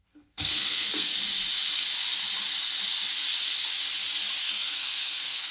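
Water from a sink faucet running hard into a porcelain basin and splashing around the drain. It starts suddenly just under half a second in, holds steady as an even hiss, and tapers off near the end.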